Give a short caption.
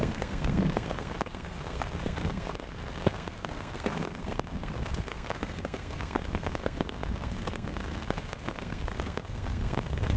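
Heavy, steady rain falling on the tarp shelter and the forest, a dense hiss of drop impacts.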